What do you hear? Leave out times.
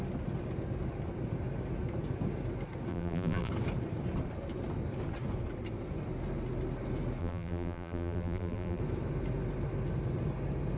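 Lorry engine running steadily at low speed, heard from inside the cab as it drives along a rough dirt track.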